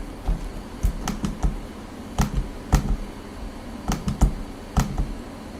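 Irregular, faint clicks of a computer mouse, about a dozen over a few seconds, some in quick pairs and triples, over a low background hiss.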